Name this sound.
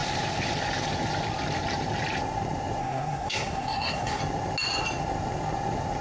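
pouring water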